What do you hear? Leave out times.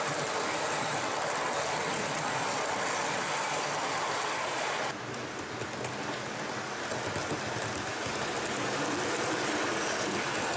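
HO-scale model train, a Jouef BB 67349 locomotive with its coaches, running on the track close by: a steady whirring and rattling of the motor, gears and wheels.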